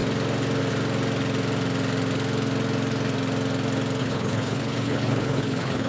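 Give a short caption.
Mountfield SV150 petrol lawnmower engine pull-started on choke with its freshly serviced carburettor: a pull or two on the recoil cord.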